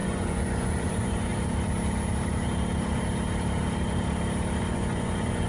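Variable-capacity air-conditioning system's outdoor unit running: a steady hum with several constant tones from the compressor and condenser fan.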